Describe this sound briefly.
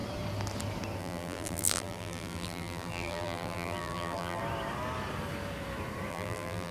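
Outdoor ambience: a steady hum of distant traffic.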